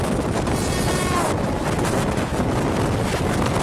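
Steady wind rush and train running noise at the open window of a moving train as an electric locomotive and a freight train of open wagons pass at speed on the next track. About a second in, a brief tone falls in pitch as the locomotive goes by.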